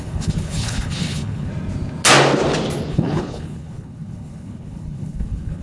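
A single loud shot from a Savage 111 rifle in 30-06, its report fading away over about a second and a half. A short faint click comes near the end, over a steady low rumble.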